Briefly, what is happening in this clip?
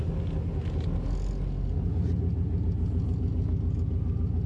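1988 Chevrolet pickup's engine heard from inside the cab while driving, running through a makeshift exhaust fitted after its catalytic converter was judged plugged.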